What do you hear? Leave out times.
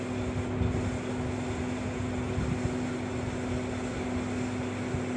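Steady background hum with a constant low tone over an even hiss.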